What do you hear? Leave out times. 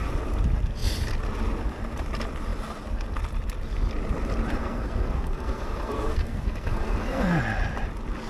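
Mountain bike descending a dry dirt trail at speed: a steady rumble of tyres over dirt and gravel with wind rushing over the microphone, and a few sharp rattles and clicks from the bike.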